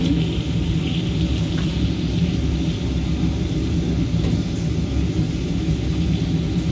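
Thick block of Kobe beef sizzling steadily on a hot steel teppanyaki griddle, its fat and juices bubbling at the base, over a steady low rumble.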